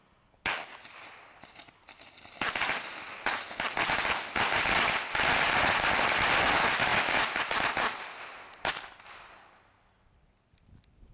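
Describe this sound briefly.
A gross of bottle rockets going off together.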